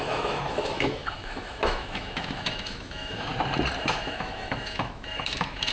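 Plastic LEGO pieces clicking and clattering as they are picked up and pressed together, in scattered sharp clicks with the loudest about one and a half seconds in.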